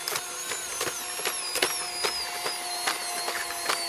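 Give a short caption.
Boston Dynamics Spot quadruped robot walking: a steady whine from its electric-driven hydraulic pump, with a quick, irregular run of clicks and taps from its leg actuators and footfalls.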